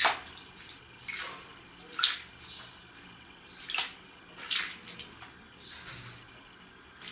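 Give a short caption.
Eurasian blackbird bathing in a shallow plastic tub of water.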